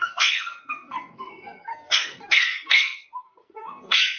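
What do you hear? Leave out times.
Shih Tzu puppies yapping from inside a wire crate.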